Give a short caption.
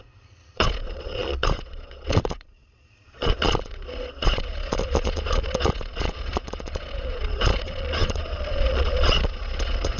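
Radio-controlled car driving fast on tarmac, heard from a camera mounted on the car: a loud, dense rattle and scrape of tyres and chassis vibration, with a faint motor whine rising and falling.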